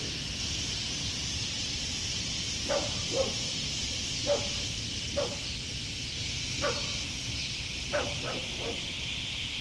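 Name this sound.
dog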